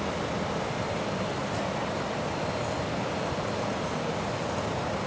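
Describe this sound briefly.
Steady outdoor street ambience: an even, unchanging wash of noise like distant traffic, with a faint constant high whine over it.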